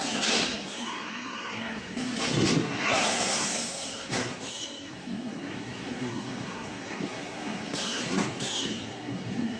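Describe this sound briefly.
CPS CL86 case packer and its conveyors running on an onion packing line.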